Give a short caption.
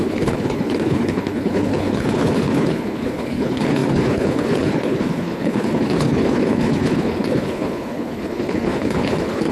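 Fireworks display: many aerial shells bursting at once in a dense, unbroken crackle of pops and bangs.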